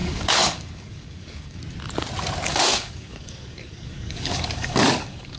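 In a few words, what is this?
military drill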